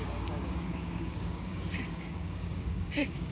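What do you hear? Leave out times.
An engine idling steadily with a low, even hum. Faint voices talk in the background.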